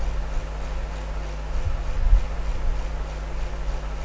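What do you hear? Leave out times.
Low, irregular thumps and rumble over a steady electrical hum and faint hiss.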